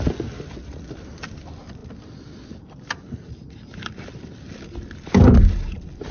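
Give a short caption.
A car battery being lowered into its compartment under the front passenger seat, its plastic case knocking and scraping against the compartment walls.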